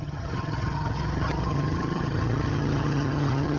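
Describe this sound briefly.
Motorcycle engine running under load on a rough dirt track.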